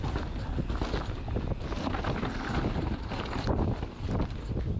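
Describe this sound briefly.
Wind rushing over the camera microphone and tyres rumbling over a dirt trail as a mountain bike descends fast, with the bike rattling and knocking over bumps and roots.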